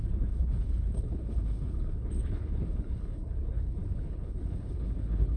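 Steady low rumble of a car driving on a dirt road, heard from inside the vehicle: engine and tyre noise.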